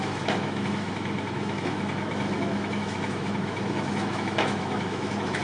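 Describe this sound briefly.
Room tone: a steady low hum with a few faint knocks or taps spread through it.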